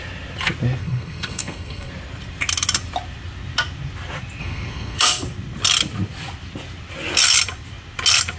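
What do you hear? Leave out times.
Hand ratchet clicking as an E12 inverted-Torx socket on a long extension turns a bolt down in the engine.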